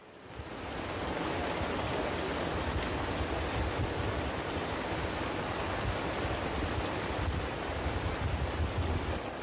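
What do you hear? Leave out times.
Heavy rain pouring down on and around a thatch-and-tarpaulin shelter, a steady dense hiss.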